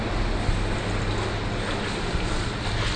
苑裡公有零售市場, Miaoli County - Walking through the market
Walking through the market